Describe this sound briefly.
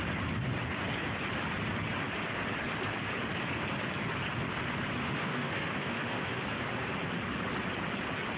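Heavy rain pouring down in a steady, dense hiss, with water running across paving.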